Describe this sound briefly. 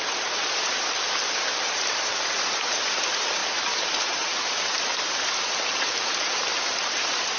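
Steady hiss of water, strongest in the highs, with scattered small drop-like ticks.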